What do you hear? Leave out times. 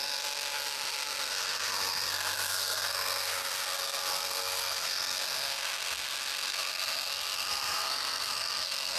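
Small toy-car electric motor running on two batteries and spinning a propeller cut from a plastic bottle.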